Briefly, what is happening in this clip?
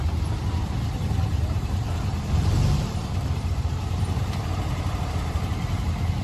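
Dune buggy engine running as the buggy drives along a rough dirt track, heard from on board, a steady low rumble that swells a few times.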